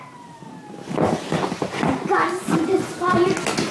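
A faint fire truck siren wailing, its pitch sliding slowly downward. From about a second in it is joined by a run of knocks and taps on a hardwood floor and a young child's fussing voice.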